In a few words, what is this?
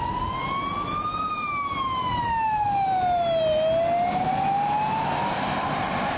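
siren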